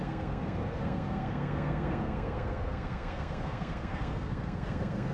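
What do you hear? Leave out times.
A motorcycle being ridden on the road: its engine runs steadily under wind and traffic noise.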